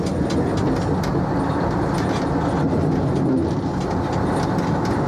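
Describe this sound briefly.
NZR Tr-class diesel shunting locomotive Tr 81 running under power, heard from inside the cab, with wheels clicking over the rail joints.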